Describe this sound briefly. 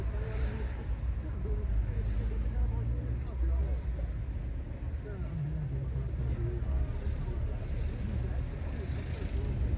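A car driving on city streets: a steady low engine and tyre rumble that rises and falls slightly as it goes.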